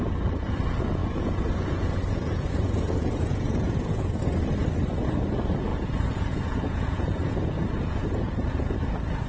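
Steady running noise from a moving vehicle on the road, with wind noise on the microphone.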